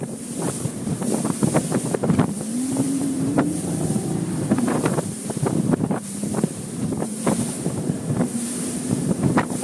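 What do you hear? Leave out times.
A fishing boat's outboard motor running at speed across choppy lake water, its pitch stepping up and down repeatedly.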